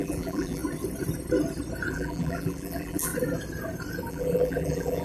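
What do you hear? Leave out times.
Candy front-loading washing machine drum tumbling a very sudsy load during the rinse, water and foam sloshing and splashing against the door glass.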